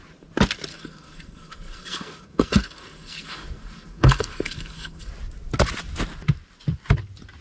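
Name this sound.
knocking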